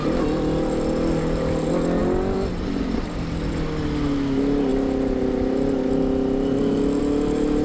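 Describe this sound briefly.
Benelli 600i inline-four motorcycle engine accelerating through the gears.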